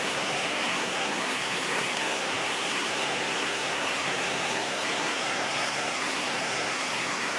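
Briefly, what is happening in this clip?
Steady rain falling on trees, leaves and grass, an even hiss that keeps on without a break.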